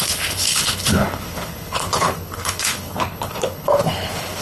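Irregular plastic clicks and rattles of a SaferLock combination-lock pill bottle cap as it is pressed down and twisted, with sugar worked into its mechanism to defeat the lock.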